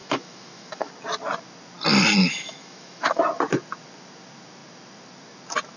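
Shrink-wrapped cardboard card boxes being handled and turned over on a wooden table: scattered short taps and clicks, with a louder short noisy burst about two seconds in.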